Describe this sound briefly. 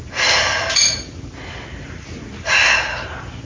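A woman breathing hard from exertion during hip thrusts.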